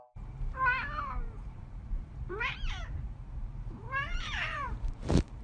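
Domestic cat meowing: three separate meows about a second and a half apart, each rising and falling in pitch. A sharp knock follows near the end, then a louder meow begins.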